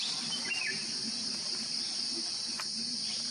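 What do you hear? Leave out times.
Steady, high-pitched drone of an insect chorus.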